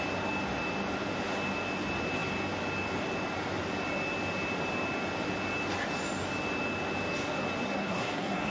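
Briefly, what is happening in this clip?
Steady machine noise from a six-axis robot cell cutting and finishing a car dashboard.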